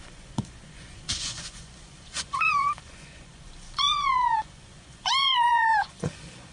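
Kitten meowing four times in short mews, the third the longest and loudest. A single sharp tap comes shortly before the first meow.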